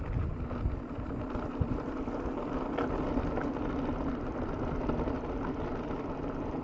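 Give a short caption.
Mountain bike rolling downhill on a concrete trail, heard from a handlebar-mounted camera.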